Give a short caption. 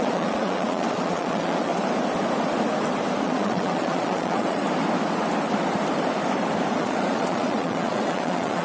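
Fast-flowing river rushing over rocks and rapids: a steady, even wash of water noise.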